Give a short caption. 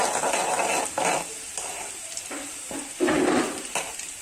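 Mashed garlic sizzling as it fries in hot oil in a metal pan, stirred now and then, with a few sharp clicks against the pan.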